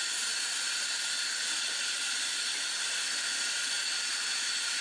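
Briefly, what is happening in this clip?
Steam locomotive letting off steam.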